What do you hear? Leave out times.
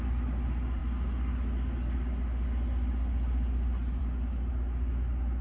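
Loram rail grinder train grinding the rail as it moves off.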